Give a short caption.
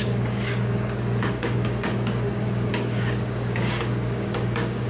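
Steel spatulas chopping and scraping half-frozen ice cream mixture on the metal cold plate of a rolled-ice-cream machine, a rapid run of sharp clicks and scrapes.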